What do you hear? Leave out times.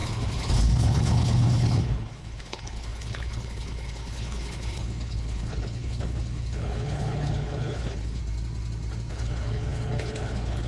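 Off-road vehicle's engine idling steadily.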